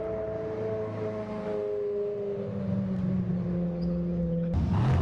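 Ferrari 360 Spider's V8 running at low revs as the car drives off, a steady engine note. About a second before the end it cuts to a louder, deeper, pulsing rumble from a Mercedes-AMG C63 S V8.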